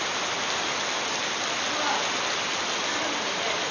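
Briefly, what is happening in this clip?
Heavy rain falling steadily on a waterlogged yard: an even, unbroken hiss.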